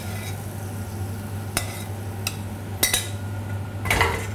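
Metal spoon and frying pan clinking a few separate times as pan sauce is spooned onto a plate, with a louder clatter of the pan near the end, over a steady low hum.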